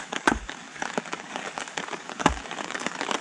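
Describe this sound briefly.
Hatchet chopping small wet branches into kindling on a wooden chopping stump: about fifteen sharp strikes.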